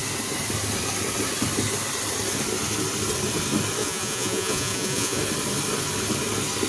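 A bath bomb fizzing steadily as it dissolves, held under the bathwater.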